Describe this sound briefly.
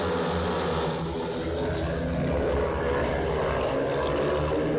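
Four speedway motorcycles' single-cylinder engines revving and accelerating hard as the race gets under way, loud and continuous.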